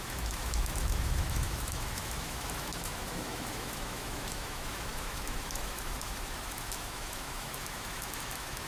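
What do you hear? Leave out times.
Steady rain falling.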